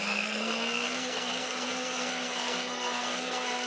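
Electric hand mixer switched on just after the start and running steadily with a whisk attachment, beating softened cream cheese into whipped cream in a stainless steel bowl. A loud motor whine whose pitch creeps up slightly.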